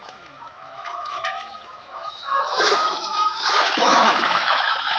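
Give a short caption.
Netted fish thrashing and splashing at the water's surface as a seine net is drawn tight in shallow water.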